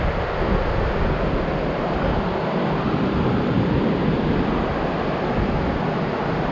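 Steady rushing noise with an uneven low rumble underneath, and no distinct events.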